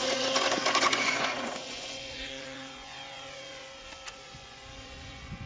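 Radio-controlled model airplane's motor and propeller starting up suddenly to full power for takeoff, with a loud rushing noise for about the first two seconds. It then settles into a steady drone that slowly fades as the plane climbs away.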